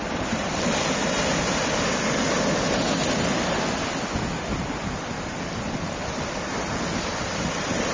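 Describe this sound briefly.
Sea waves washing in over rocks at the foot of a stone ledge and breaking.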